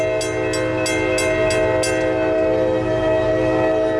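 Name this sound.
crossing bell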